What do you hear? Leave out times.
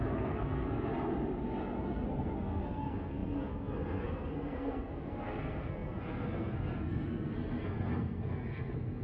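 Jet engines of a departing Airbus A350-900 (Rolls-Royce Trent XWB turbofans) climbing out after takeoff.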